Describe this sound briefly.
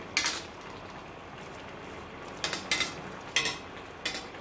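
A metal utensil clinking against a cooking pot.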